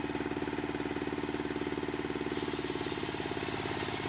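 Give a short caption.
Dongfeng single-cylinder diesel engine running steadily at a constant speed, with a fast, even firing beat.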